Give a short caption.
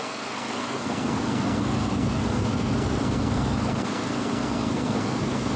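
Engine of the Tuula II, a wooden passenger water bus, running steadily.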